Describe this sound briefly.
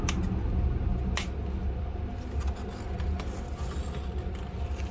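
Handling noise from a Samsung Galaxy Tab A tablet being worked on with gloved hands: scattered small clicks and scratches of plastic frame and flex cables, with a few louder knocks on the work surface, over a low steady hum.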